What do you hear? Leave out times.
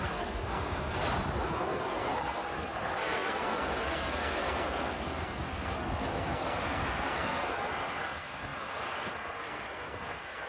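Airbus A320-214 jet engines (CFM56) on landing rollout.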